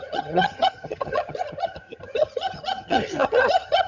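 Several men laughing together in short bursts, loudest about three seconds in.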